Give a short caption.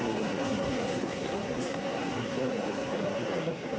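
A KiHa 40 diesel railcar under way, heard from inside its driver's cab: the steady running noise of the engine and of the wheels on the rails, holding an even level throughout.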